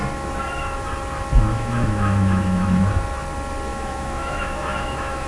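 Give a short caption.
A steady background hum of several tones.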